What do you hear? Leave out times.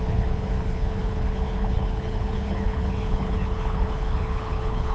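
Radio-controlled model airplane's propeller and motor buzzing as it flies low passes, swelling a few times as it comes close. Heavy wind rumble on the microphone throughout.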